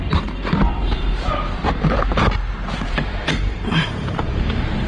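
A series of sharp plastic clicks and knocks, about eight in five seconds, as a length of PVC pipe is handled and pressed onto a motorcycle's front fork tube, over a low steady rumble.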